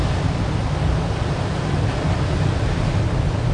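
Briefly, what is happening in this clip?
Ocean surf breaking and washing over rocks.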